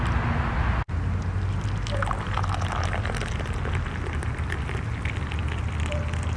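Tea poured from a teapot into glass cups: a splashing stream that cuts out for an instant about a second in, then a crackly, pattering trickle.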